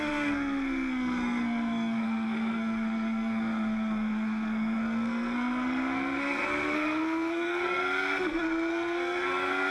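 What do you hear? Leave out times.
Motorcycle engine at speed on a race track: the engine note rises and falls gently with the throttle through the corners.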